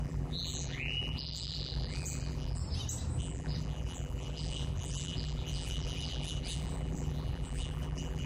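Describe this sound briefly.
Small songbirds calling around backyard feeders: many short, sharp chirps, some in quick runs, over a steady low background hum.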